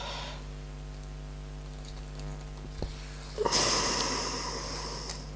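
Embroidery thread drawn through cross-stitch fabric, two swishes: a short soft one, then a longer, louder one about three seconds in that fades out.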